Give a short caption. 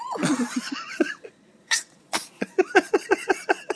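Newborn baby sneezing: a few short sharp bursts.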